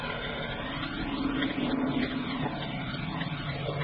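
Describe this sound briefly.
Steady road and engine noise of a car driving, picked up by the dashboard camera inside the car, with a slowly sweeping, hollow, phased quality over the hiss.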